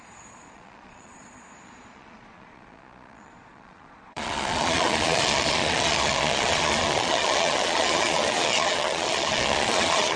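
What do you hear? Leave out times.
Low background rumble.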